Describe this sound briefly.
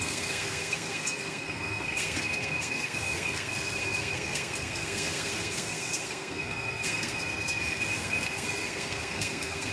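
Servo-driven automatic toilet roll and kitchen towel packing machine running: a steady mechanical din with a continuous high whine and scattered light clicks.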